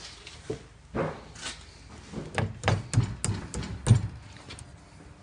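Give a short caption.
Hammer tapping the trimmed cotter pin on a tractor front hub's castle nut, bending its legs over.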